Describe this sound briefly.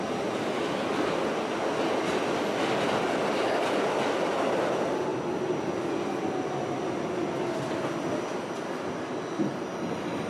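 R68 subway car running, heard from inside the car.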